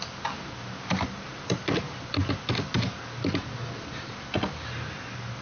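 Computer keyboard being typed on: about a dozen separate keystrokes at an uneven pace.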